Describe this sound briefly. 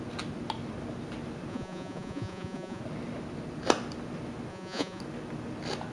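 Carving knife slicing small chips off a wooden figure: about seven short, sharp cuts.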